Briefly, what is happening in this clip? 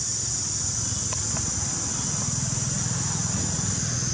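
Steady, high-pitched drone of an insect chorus, with a low rumble underneath and a few faint ticks.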